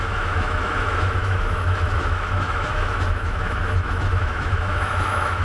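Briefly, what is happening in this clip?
Motorcycle cruising at a steady speed on a paved road, its engine and rushing wind heard through a camera mounted on the bike; the noise stays even.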